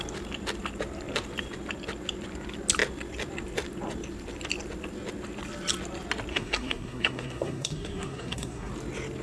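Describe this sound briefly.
Close-miked eating: a person chewing and biting food, with frequent small, sharp clicky mouth and crunch sounds.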